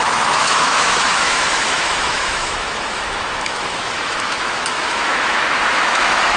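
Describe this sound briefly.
Road traffic.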